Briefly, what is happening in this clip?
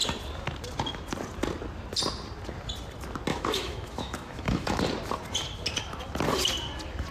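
Tennis rally.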